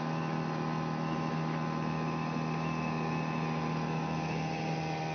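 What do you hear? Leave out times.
Hangkai 3.5 hp outboard motor running steadily under way, pushing a pedal boat.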